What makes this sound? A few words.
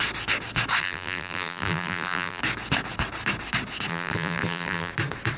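sandpaper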